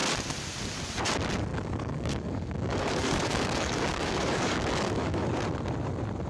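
Wind rushing over the microphone of a moving motorbike, gusting louder and softer, with a steady low engine hum underneath.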